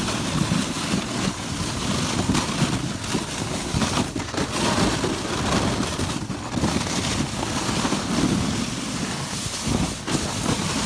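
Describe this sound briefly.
Sled towed over bumpy snow: a loud, continuous rumbling and scraping of the sled's bottom across the snow, with no clear engine note.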